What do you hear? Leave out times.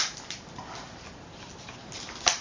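Rustling and handling of a padded nylon meter pouch as a clamp meter is pulled out of it, with a few sharp knocks and clicks.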